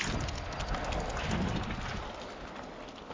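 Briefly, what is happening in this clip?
Steady hiss of flowing water running over a water wheel.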